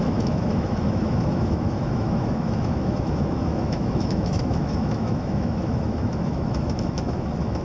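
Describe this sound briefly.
Steady road and engine noise inside a moving Ford E-350 van's cabin.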